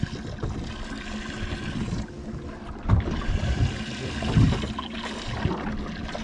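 Sea water sloshing and lapping against a boat's hull, over a faint steady hum, with a few knocks from handling the rod and reel.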